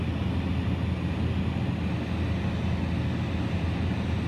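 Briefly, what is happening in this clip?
Scottish Aviation Bulldog's four-cylinder Lycoming engine and propeller droning steadily in flight, heard from inside the cockpit, with a low, even hum and no change in pitch or power.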